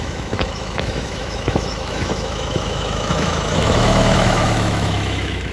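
Footsteps on paving, then a car drives past on the road, its engine and tyre rumble loudest about four seconds in and fading toward the end.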